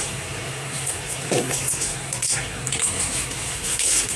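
Scattered light clinks and knocks of a metal kadhai and utensils being handled and set down on a clay wood-fired stove, over a steady low hum.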